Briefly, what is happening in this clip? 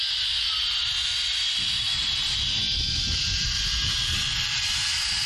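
Zip line trolley running down the steel cable: a steady hissing whir.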